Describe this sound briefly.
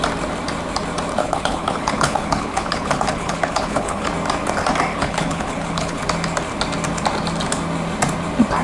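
Typing on a computer keyboard: irregular runs of key clicks with short pauses between them, over the steady noise of a fan.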